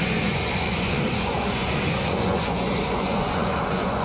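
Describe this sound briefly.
Abrasive grit blasting: compressed air and grit rushing from a blast nozzle against a crane's steelwork, stripping rust and paint, a loud, steady, unbroken rush of noise.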